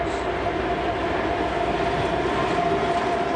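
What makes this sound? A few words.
freight train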